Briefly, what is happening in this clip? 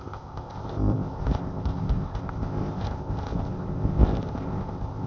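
Wind buffeting the microphone of a bicycle-mounted camera while riding into a headwind.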